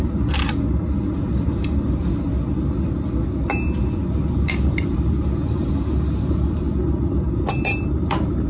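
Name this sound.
electric kettle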